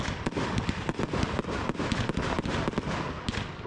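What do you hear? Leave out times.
Professional fireworks display.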